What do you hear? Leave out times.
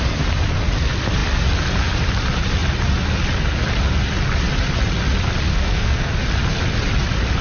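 Steady, even hiss of water that does not change in level.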